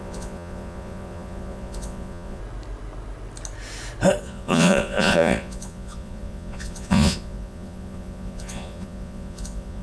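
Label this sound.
throat clearing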